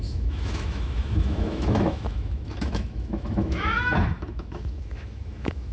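Butter and brown sugar starting to sizzle in a hot frying pan, with a few sharp knocks of handling. About three and a half seconds in, the loudest sound is a brief voice-like call that rises and falls in pitch.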